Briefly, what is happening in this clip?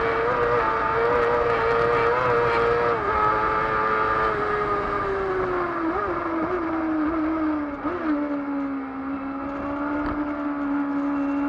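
Race car engine heard from onboard at racing speed, its revs rising and falling through the gears.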